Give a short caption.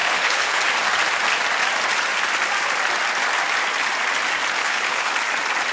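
Theatre audience applauding: dense, even clapping that starts abruptly and holds steady.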